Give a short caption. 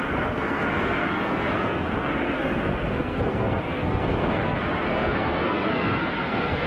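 Airbus A380 on final approach, its four Rolls-Royce Trent 900 engines at low power: a steady jet rumble with a faint fan whine that wavers in pitch.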